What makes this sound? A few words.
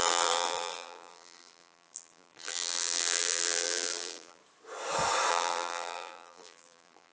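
breathing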